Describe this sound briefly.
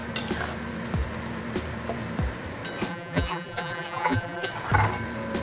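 Spatula scraping and knocking against a metal kadai while spice paste is stirred and fried in oil, with a faint sizzle under it: the masala being cooked down until the oil separates.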